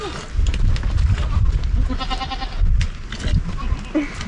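Flock livestock bleating: one quavering bleat about two seconds in, with shorter calls at the start and near the end, over low rumbling bursts.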